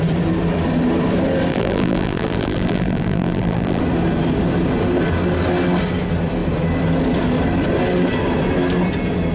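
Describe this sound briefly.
Empty steel coal cars of a freight train rolling past close by, their wheels rumbling and clattering steadily on the rails.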